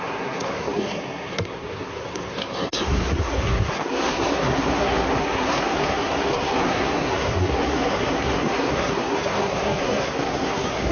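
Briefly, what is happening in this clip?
Rushing river water in a rapid, a steady rush, with wind buffeting the microphone in several low gusts.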